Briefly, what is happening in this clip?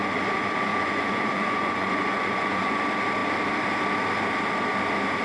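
Electric-driven DGP120 floating fish feed extruder running steadily: a constant machine noise with a steady whine.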